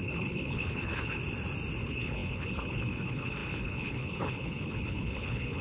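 Steady chorus of night insects: several high, unbroken pitches layered together, with a few faint footsteps on the dirt trail.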